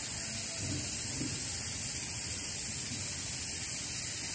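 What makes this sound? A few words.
insects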